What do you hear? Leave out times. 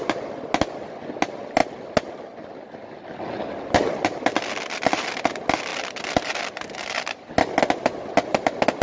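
Aerial fireworks display: shells bursting in rapid, near-continuous volleys of sharp bangs and crackling, with a few brief lulls.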